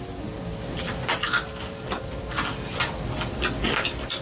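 Close-miked wet mouth sounds of a person eating: chewing, finger licking and a few sharp lip smacks at irregular intervals.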